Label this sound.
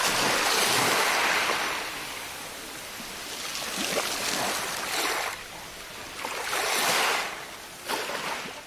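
ocean waves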